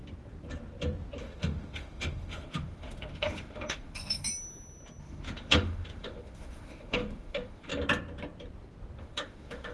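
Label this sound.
ratchet wrench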